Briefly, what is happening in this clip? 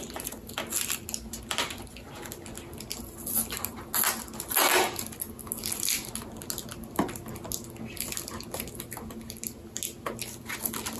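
Plant packaging being opened by hand.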